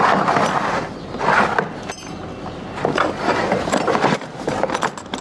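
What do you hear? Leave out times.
A Dekton hard plastic tool case being handled on a wooden floor: its metal snap latches click open and the case knocks against the boards, with scattered clinks.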